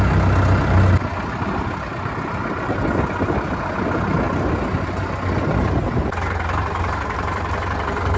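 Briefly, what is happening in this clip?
Sonalika DI 750 Sikander tractor's diesel engine running steadily.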